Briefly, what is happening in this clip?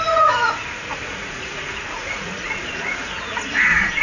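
Native chickens: chicks peeping and hens clucking.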